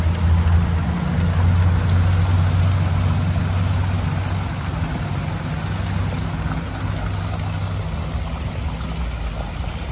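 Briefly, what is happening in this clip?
Small waterfall splashing and trickling into a garden pond, under a steady low rumble.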